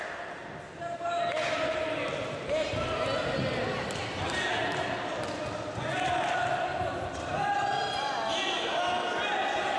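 Several voices calling and shouting, echoing in a large sports hall, with scattered thuds and knocks.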